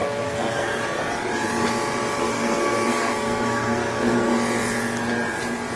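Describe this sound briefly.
Steady buzzing hum made of several held tones, as from a small electric motor or electrical device running without change.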